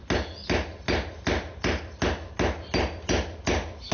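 Small hammer striking a flat-blade screwdriver held against a bicycle chain, a steady run of sharp blows about three a second, trying to drive out a chain pin and split the chain. The chain is a heavy motorcycle-type chain and does not give.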